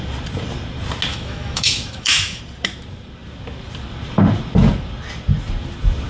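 A few sharp clicks and short scrapes of things handled on a kitchen counter, then a run of dull thumps in the second half, about two a second, as she walks off across the floor.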